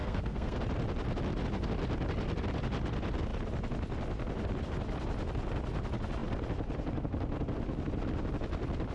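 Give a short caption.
Bell UH-1 'Huey' helicopter in flight, heard from inside the cabin: a steady, loud noise from the turbine and two-bladed rotor, with wind buffeting the microphone.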